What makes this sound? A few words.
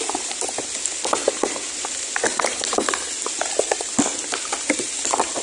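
clicks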